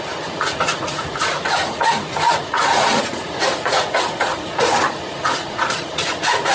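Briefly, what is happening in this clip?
Irregular rubbing and scraping with many short clicks, from gloved hands working fiberglass cloth and epoxy over a leading-edge mould during hand lay-up.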